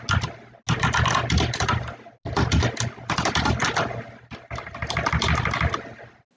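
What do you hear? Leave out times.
Computer keyboard typing in quick runs of keystrokes, about five bursts separated by short pauses.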